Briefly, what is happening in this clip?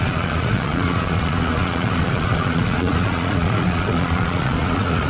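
Bathtub faucet running steadily into a partly filled tub, a constant rush of pouring water.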